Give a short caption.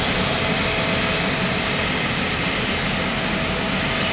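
Airbus A350-900's Rolls-Royce Trent XWB jet engines running at idle: a steady rush with a faint whistle that comes and goes.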